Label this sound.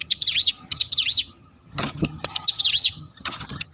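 prinia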